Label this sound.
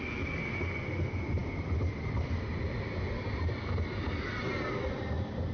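tram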